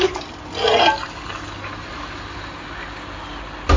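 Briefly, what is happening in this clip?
Wet chunks of raw beef tipped from a colander into a pot.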